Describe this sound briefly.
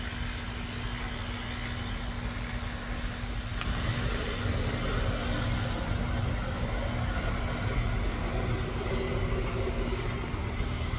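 Märklin 88468 Z-scale Class 460 model electric locomotive running around the layout track.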